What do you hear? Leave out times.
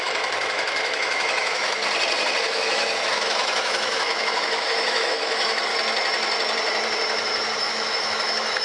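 Vertical milling machine running, its milling cutter facing the top of a rough casting in a cut of about 25 thousandths: a steady grinding machining noise with a faint steady hum.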